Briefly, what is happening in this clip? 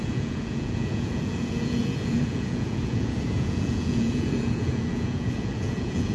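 Original 20-car KTX high-speed train rolling along the station platform, a steady rumble of wheels on the rails.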